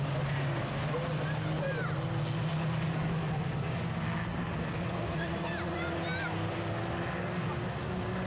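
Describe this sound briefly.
Engines of several vans racing on an oval track, running loud and steady throughout with pitch rising and falling as they rev through the laps.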